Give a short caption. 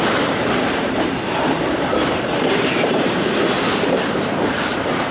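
Double-stack intermodal well cars of a long freight train rolling past close by: a steady, loud rumble of steel wheels on the rails, with clickety-clack as the wheels cross rail joints.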